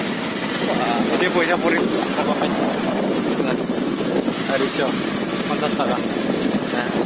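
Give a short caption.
Motorcycle engine running at a steady pace while riding along a rough gravel road, a continuous drone without breaks.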